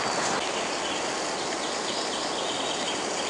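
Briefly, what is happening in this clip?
Forest ambience.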